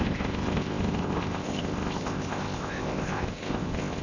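Steady, loud rushing rumble of wind buffeting the microphone beside a grass-fire line where a fire whirl is turning.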